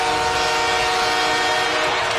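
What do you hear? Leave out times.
Hockey arena goal horn sounding to signal a home Los Angeles Kings goal, over a cheering crowd.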